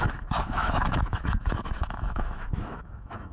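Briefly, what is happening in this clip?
Rapid irregular knocks and scrapes of a freshly caught peacock bass being handled, its body and tail slapping against the hand and the boat's fibreglass deck.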